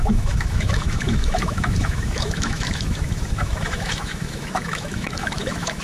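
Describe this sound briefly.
Water lapping and splashing around a small outrigger canoe, with scattered small clicks and a low wind rumble on the microphone.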